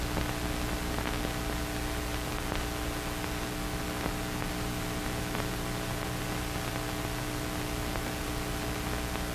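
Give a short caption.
Steady hiss and electrical hum with occasional faint clicks: the empty soundtrack of an old film transfer.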